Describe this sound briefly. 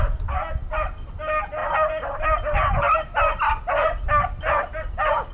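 Beagles baying in quick repeated barks.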